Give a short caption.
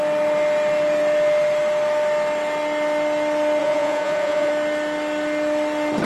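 Hydraulic landing gear test rig running as an A350 main landing gear is swung down.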